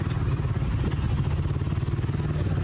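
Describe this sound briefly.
Motorcycle engine running steadily at low speed, heard from on the bike as it filters slowly through stopped traffic on a wet road.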